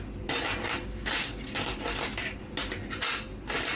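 Light, irregular clicks and rustles of hands handling things close to the microphone, about a dozen small taps and scrapes with no steady rhythm.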